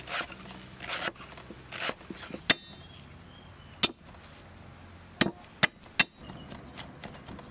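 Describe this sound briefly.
A cleaver chopping lemongrass and garlic on a thick wooden chopping block, each stroke a sharp knock of the blade into the wood.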